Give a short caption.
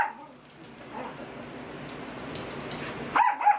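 Silky Terriers barking at play.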